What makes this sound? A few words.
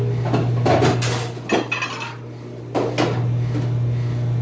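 dishes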